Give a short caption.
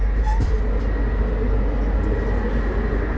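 Steady low rumble of an old passenger train, heard from inside the carriage, with a faint steady whine above it.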